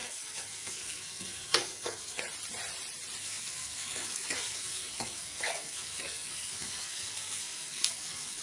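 Diced carrot, onion and Scotch bonnet chili sizzling steadily in hot oil in a pan as they are stirred, with a few sharp knocks scattered through.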